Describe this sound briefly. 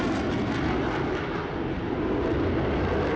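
Mitsubishi F-2 fighter's single F110 turbofan jet engine running at high power in flight: loud, continuous jet noise of the aircraft flying past.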